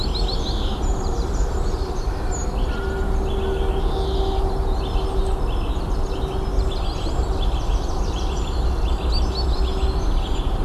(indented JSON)
{
  "title": "Panketal, Berlin, Deutschland - suburb nature ambience",
  "date": "2019-02-14 08:25:00",
  "description": "between Berlin Buch and Panketal, suburb morning ambience, at river Panke. Drone of distant traffic, trains, call of a green woodpecker (Picus viridis), some tits (Kohlmeise), green finchs (Grünfink) and others\n(Sony PCM D50, DPA4060)",
  "latitude": "52.64",
  "longitude": "13.51",
  "altitude": "58",
  "timezone": "Europe/Berlin"
}